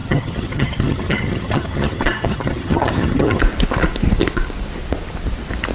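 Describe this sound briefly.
Close-miked chewing of a chocolate macaron.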